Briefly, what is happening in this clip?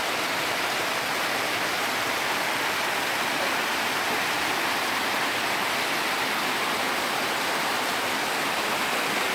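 Waterfall and shallow rock cascades pouring into a pool: a steady, unbroken rush of falling water.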